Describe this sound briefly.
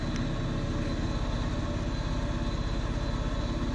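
Small 250-size quadcopter's electric motors and propellers buzzing steadily with a rush of air, heard through the camera mounted on the craft.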